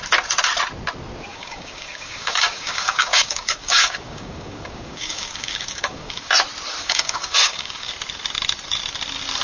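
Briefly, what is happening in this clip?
Metal paint tins being handled on a wooden workbench: several groups of clinks, knocks and rattles.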